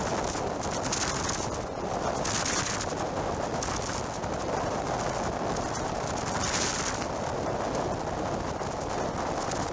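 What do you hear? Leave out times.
Wind rushing over the microphone of a camera on a motorcycle at highway speed, surging in gusts several times, with the Harley-Davidson Sport Glide's engine and road noise underneath.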